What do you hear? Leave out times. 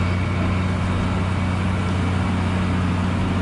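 Tractor and John Deere 4420 combine running steadily through a cornfield, a low machine drone that steps in pitch several times.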